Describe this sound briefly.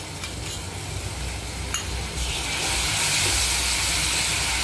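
Jaggery and a little water heating in a nonstick kadai, hissing and bubbling as it melts into syrup.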